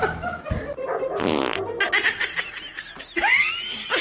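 A fart, one short raspy buzz about one and a half seconds in, followed by a run of laughter.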